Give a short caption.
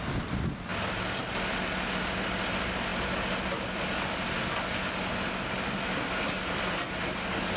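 Flatbed tow truck running while a car is winched up its tilted bed.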